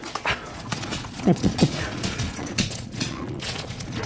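A Dalmatian grabbing and mouthing a plush toy, a run of short rustling noises.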